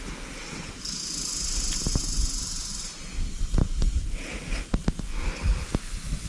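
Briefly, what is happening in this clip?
Wood fire crackling in a metal fire box, with a few sharp pops scattered through.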